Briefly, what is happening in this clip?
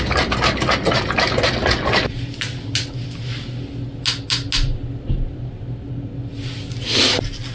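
Clicks, knocks and rattles of a plastic supplement bottle and a large plastic water jug being handled.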